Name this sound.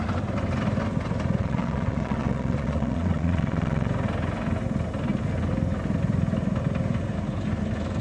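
roller engine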